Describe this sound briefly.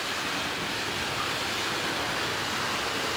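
An electric locomotive hauling a freight train of tank containers passes at speed.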